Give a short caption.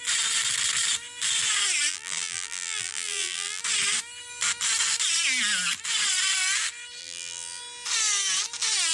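Dremel rotary tool whining at high speed and grinding into a fossil shell rock in repeated gritty bursts, its pitch sagging each time the bit is pressed into the rock.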